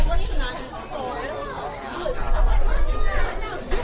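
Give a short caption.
Indistinct chatter of several voices, none clear enough to make out words.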